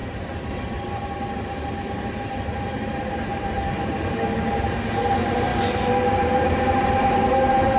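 Trenitalia E.464 electric locomotive hauling Vivalto double-deck coaches passes close by, its traction equipment whining in steady tones, one of them slowly rising in pitch, the whole sound growing louder as it nears. A brief hiss comes about four and a half seconds in and lasts about a second.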